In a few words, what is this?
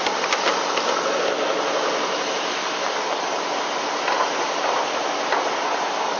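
truck engine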